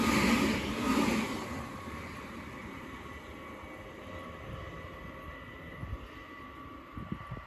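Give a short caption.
Road traffic: cars going past.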